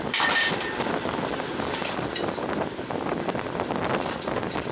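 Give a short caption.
Drilling rig floor machinery running with a loud, steady rumble, broken by clusters of sharp metal clanks and clinks of pipe and tongs.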